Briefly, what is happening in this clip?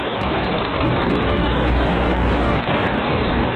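Onboard sound of an FPV model aircraft's electric motor and propeller in flight, a steady drone carried over the analog video link.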